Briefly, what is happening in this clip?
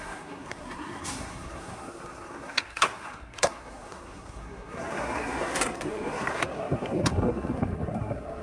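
Skateboard wheels rolling on concrete and asphalt, broken by sharp clacks of the board's tail popping and the deck landing, a dozen or so spread through several short trick clips.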